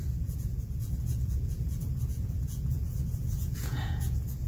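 Handwriting on a sheet of paper: the tip of a pen scratching out words in many short strokes, over a low steady hum.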